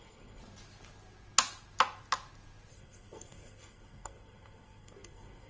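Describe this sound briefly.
Clicks of the push buttons on the Infinity Octabass 410 subwoofer's rear control panel being pressed.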